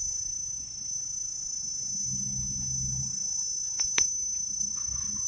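Steady high-pitched chorus of insects running without a break. A faint low hum comes in briefly near the middle, and a couple of sharp clicks sound about four seconds in.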